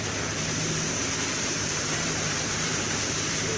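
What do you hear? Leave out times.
Snack food production line machinery running: a steady mechanical noise with a constant low hum and a thin high whine, no breaks or changes.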